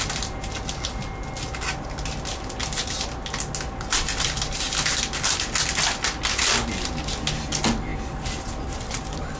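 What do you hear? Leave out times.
Plastic shrink wrap being torn and crinkled off a trading-card box, in crackling bursts.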